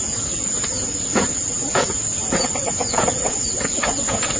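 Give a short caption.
Steady high-pitched drone of insects in the background.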